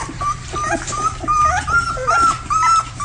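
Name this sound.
puppy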